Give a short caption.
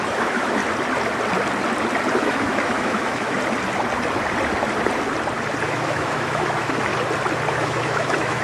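Steady rushing of flowing water, an even hiss with no breaks.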